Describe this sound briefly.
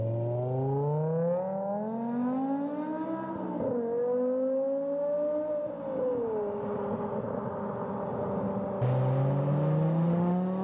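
BMW M5 E60's V10 through an aftermarket exhaust, pulling hard in several accelerations, its pitch climbing up through the gears and sweeping down as the car passes. The last pulls come from a road tunnel, where it rings off the walls.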